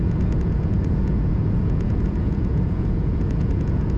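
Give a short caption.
Cabin noise of an Airbus A220 on its takeoff run and initial climb: the Pratt & Whitney PW1500G geared turbofans at takeoff thrust. A loud, steady rumble with a faint steady whine over it.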